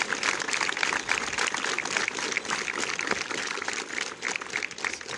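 Crowd applauding, many hands clapping in a dense patter that slowly tapers off toward the end.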